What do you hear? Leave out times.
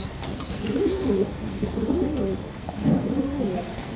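Domestic pigeons cooing over and over in a crowded flock, low throaty coos overlapping one another.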